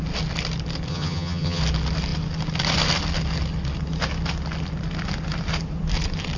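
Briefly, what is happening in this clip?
Thin plastic bag crinkling and rustling faintly as it is handled with a glue-coated cardboard strip lying on it.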